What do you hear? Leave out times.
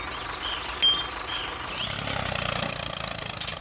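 Tractor engine idling steadily.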